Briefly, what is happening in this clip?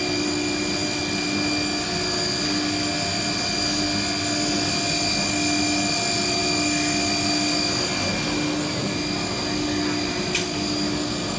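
Three-spindle CNC nesting router working a melamine-faced board.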